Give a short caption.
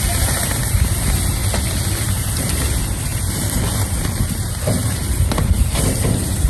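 Skirt steak sizzling steadily as it cooks.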